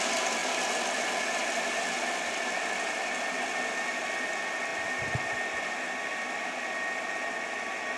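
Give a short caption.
Countertop food processor with a steel bowl running at high speed, grinding almonds and dates with cardamom and honey.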